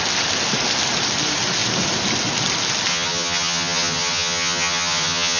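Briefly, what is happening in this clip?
Heavy rain pouring down in a thunderstorm, a loud steady hiss, with low rolls of thunder rumbling several times.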